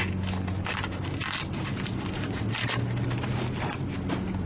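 Dry papery outer skins being peeled off an elephant garlic bulb by hand, a few short crackles and rustles, the loudest about three seconds in.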